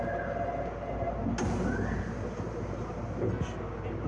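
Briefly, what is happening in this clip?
Steady hum and murmur of an underground station platform heard from the cab of a stationary Meitetsu 6500 series electric train.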